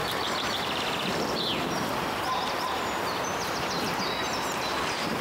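Small songbirds singing outdoors: rapid high trills and chirps come and go over a steady background hiss.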